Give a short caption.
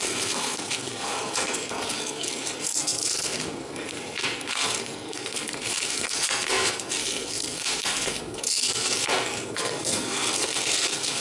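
Plastic bubble wrap being handled and pulled open around a cardboard box: continuous crinkling with many irregular sharp clicks and crackles.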